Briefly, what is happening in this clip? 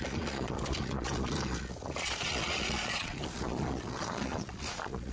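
Irregular scraping and rustling as a trout is pulled up through an ice-fishing hole by hand and onto the ice.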